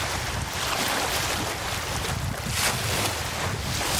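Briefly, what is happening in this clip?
Small freshwater lake waves breaking and washing up a sandy beach.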